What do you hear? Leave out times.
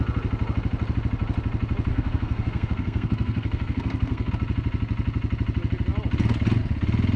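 2021 Kawasaki Brute Force 300 ATV's single-cylinder four-stroke engine running, first with an even putter of firing pulses.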